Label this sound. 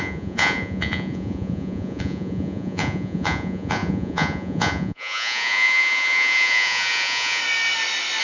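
hammer and grinders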